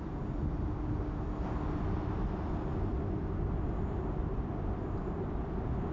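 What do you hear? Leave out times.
Steady low rumble of distant city road traffic, swelling and easing a few times.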